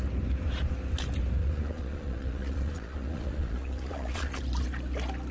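Steady low wind rumble on the microphone, with a few scattered sharp clicks.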